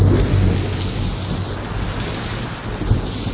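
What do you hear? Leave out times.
Heavy rain falling on a corrugated metal roof.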